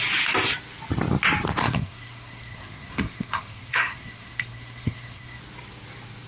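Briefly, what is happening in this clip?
Handling noise from a cordless drill/driver and its hard plastic carry case.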